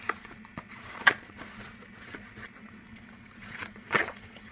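Cardboard phone packaging being handled and opened, with its orange sleeve sliding off the white inner box: scattered clicks and scrapes, a sharp click about a second in, and a burst of cardboard rustling and scraping near the end.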